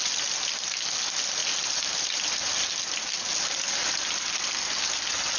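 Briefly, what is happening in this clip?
Heavy hail storm: a dense, steady hiss of hailstones striking the ground and surfaces, thick with many sharp individual ticks.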